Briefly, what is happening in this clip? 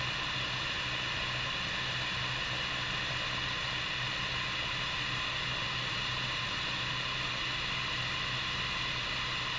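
Bell 430 helicopter's twin turboshaft engines and rotor running steadily, a high turbine whine over a low rotor hum.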